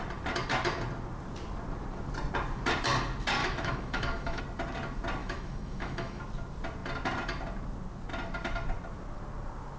Antalgė, Lithuania, abandoned school 2nd floor
in the corridor of the 2nd floor of abandoned school